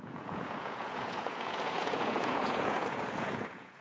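A loud, steady rushing hiss with faint crackles, like rain or static, that comes in at once and fades away just before speech begins.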